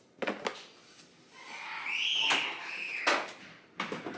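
Kitchen handling sounds: a few sharp clicks and knocks of containers being moved, a short scraping stretch in the middle, and a cluster of knocks and a clunk near the end as a refrigerator door is pulled open.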